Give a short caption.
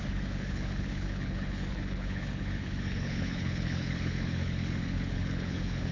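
Massey Ferguson compact tractor's engine running steadily.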